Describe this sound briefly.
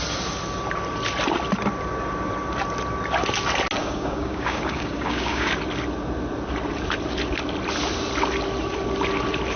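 Hands digging and splashing in shallow muddy water, groping in the mud for fish.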